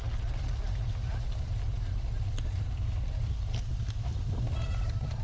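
Heavy wind buffeting on the microphone of a bike-mounted camera while riding, a steady low rumble, mixed with the rattle of bicycle tyres on a wet gravel road.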